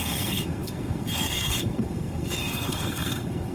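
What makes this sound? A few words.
yarn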